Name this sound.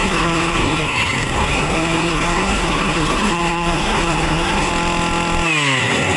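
brush cutter engine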